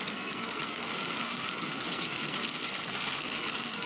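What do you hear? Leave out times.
OO gauge model train running.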